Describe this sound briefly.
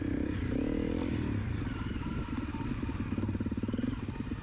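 Honda CRF250 dirt bike's single-cylinder four-stroke engine running steadily while riding a rough woodland trail, with occasional knocks and clatter from the bike over the ground.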